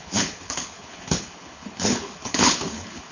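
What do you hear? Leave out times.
A rubber balloon being gripped and rubbed by hands, giving a series of short, irregular squeaks and scuffs.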